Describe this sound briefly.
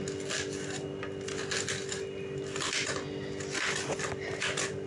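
Knife chopping onion on a stainless steel plate.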